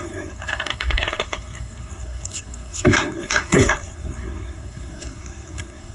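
A plastic hot glue gun being handled on a work table: a faint light rattle, then a few sharp clacks around the middle as it is lifted and set back down, the last clack the loudest.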